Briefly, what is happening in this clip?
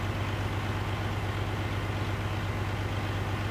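Detroit Diesel DD13 12.8-litre inline-six diesel engine idling steadily on a run stand, with a deep even hum.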